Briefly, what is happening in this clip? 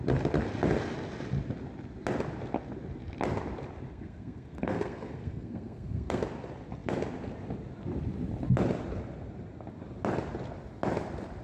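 Aerial firework shells bursting.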